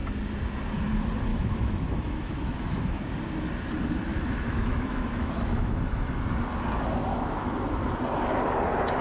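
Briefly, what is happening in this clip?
Wind rushing over the microphone and bicycle tyres rolling on the road while riding.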